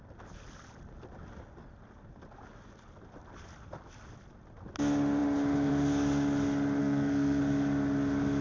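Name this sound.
outboard motor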